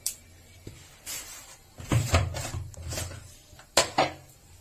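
Scattered knocks and clunks of kitchen things being handled and set down beside a steel pan, with two sharp clicks in quick succession about four seconds in.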